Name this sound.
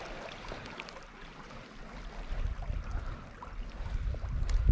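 stream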